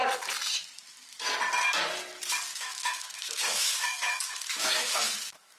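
Metal spatula scraping and clinking across a hot steel stovetop plate, working loose pancake batter stuck to it, with frying sizzle. It comes in several bouts and stops abruptly about five and a half seconds in.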